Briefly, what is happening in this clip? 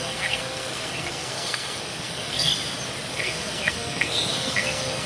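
Outdoor rural ambience: birds chirping in short calls at scattered intervals over a steady high insect drone.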